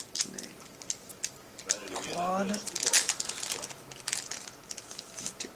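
Trading cards, some in hard plastic holders, being handled and flipped through: a run of sharp irregular clicks and rustles, with a short murmur of a voice a little after two seconds in.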